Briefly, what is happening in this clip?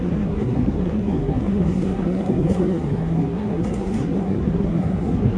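Airbus A320 cabin noise while taxiing after landing: the engines run at low power with a steady hum and low rumble, unchanged throughout.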